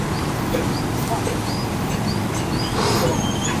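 Open-field background with faint, short, high chirps scattered through, typical of small birds. About three seconds in there is a brief rustle, and a sharp click comes just before the end.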